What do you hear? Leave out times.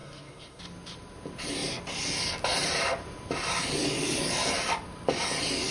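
Pen scratching across paper as a circle is drawn around a triangle: a few faint ticks.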